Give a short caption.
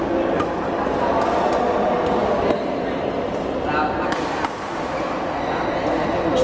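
Badminton rackets striking shuttlecocks in rallies on several courts, sharp cracks at irregular intervals, echoing in a large hall over a steady babble of players' voices.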